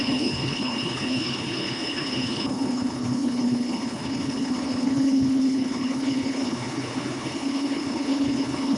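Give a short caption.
Harrison metal lathe running while its carbide tool turns a steel bar, a steady mechanical sound with a high-pitched whine.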